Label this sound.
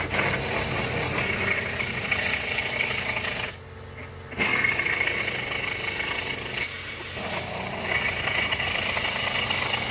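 impact wrench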